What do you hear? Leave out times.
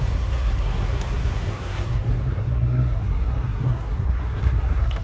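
Mercedes-Benz E-Class sedan rolling up and stopping over a steady low engine rumble.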